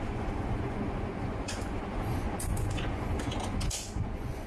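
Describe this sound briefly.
Scattered small plastic clicks and handling noise from a budget RC pistol-grip transmitter as it is turned over and a temperature-sensor plug is worked out of the port on its back.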